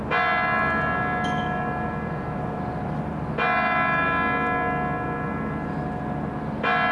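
The hour bell of the Kremlin chimes on the Spasskaya Tower striking the hour, three slow strokes about three seconds apart. Each stroke rings out and fades slowly before the next.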